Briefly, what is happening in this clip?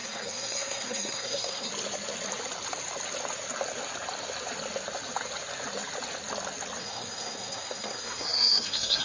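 Water from a homemade rock waterfall falling steadily into a small garden pond. A bird chirps over it.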